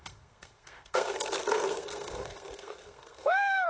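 A soccer ball strikes a set of plastic bottles standing as bowling pins, and the bottles clatter and roll across a concrete driveway for about two seconds. Near the end comes a short, loud whoop of celebration that rises and falls in pitch.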